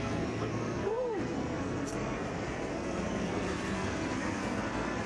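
Loud, steady road traffic close by on a busy city street: buses and trucks passing, with a steady low engine drone under the noise of engines and tyres.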